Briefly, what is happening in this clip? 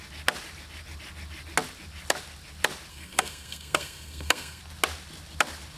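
Machetes chopping into branches and saplings.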